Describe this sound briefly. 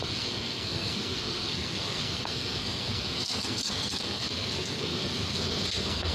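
Steady hiss with a few light clinks of steel dishes as cats feed at them.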